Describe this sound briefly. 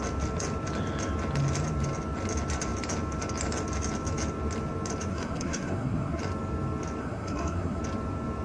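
Small, irregular clicks and light taps of hands and a small screwdriver working on a netbook's plastic case and screws.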